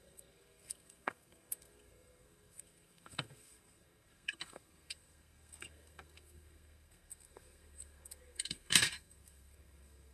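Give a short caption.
Small clicks and taps from a white cable being handled and its insulation cut and stripped with a utility knife.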